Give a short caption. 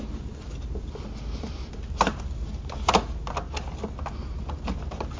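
Scattered light clicks and knocks of plastic engine-bay parts being handled and snapped into place as the air intake snorkel is refitted.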